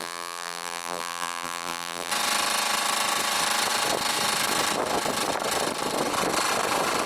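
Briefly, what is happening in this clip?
Yanmar 155D tractor's small two-cylinder diesel engine running steadily as the tractor is driven, its pitch shifting now and then.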